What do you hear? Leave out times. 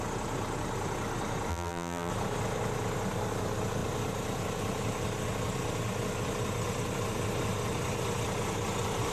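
Scania R450's 13-litre inline-six diesel idling steadily, heard from inside the cab.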